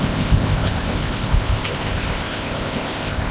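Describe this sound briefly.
Rain falling steadily, an even hiss.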